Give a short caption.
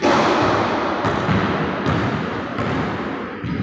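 A basketball being dribbled on a hardwood gym floor.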